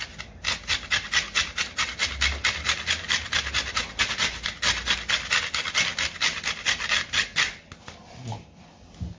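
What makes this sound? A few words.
grater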